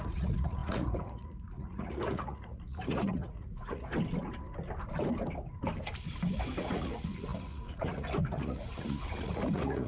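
Small aluminium boat with water slapping and knocking against the hull about once a second, and wind rumbling on the microphone. A high steady whirr comes in twice in the second half.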